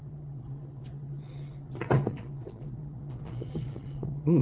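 A single sharp knock about two seconds in, followed by a few light clicks, over a steady low hum.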